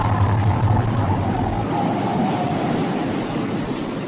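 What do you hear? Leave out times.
Loud rushing noise of churning water.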